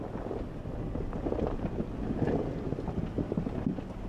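Jeep Wrangler crawling slowly over loose rocky ground: tyres crunching and cracking on gravel and stones over a low engine rumble, with wind on the microphone. A few sharper cracks stand out near the end.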